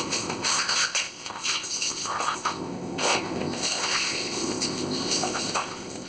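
Crisp fried puris crushed by hand onto a plastic plate, crackling and crunching in a series of short bursts as pieces break off and drop.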